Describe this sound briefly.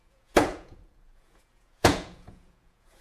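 Rubber mallet striking the crankcase of a 1964 Norton Atlas engine to split the case halves apart.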